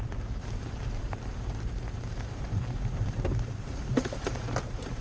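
Inside the cab of a Toyota Tacoma pickup creeping along a wet, muddy track: steady low engine and tyre rumble under rain on the truck. A cluster of sharp clicks and knocks comes about three and a half to five seconds in.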